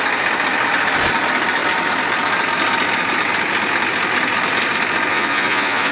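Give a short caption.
Tafe 45 DI tractor's three-cylinder diesel engine running steadily with a dense diesel clatter; the engine has recently been overhauled.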